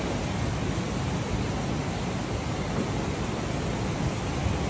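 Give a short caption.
Rain falling steadily.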